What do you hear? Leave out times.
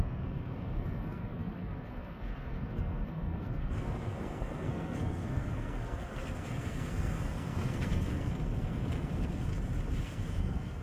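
Vehicle driving, heard from inside the cabin: steady low road and engine rumble with wind noise on the microphone.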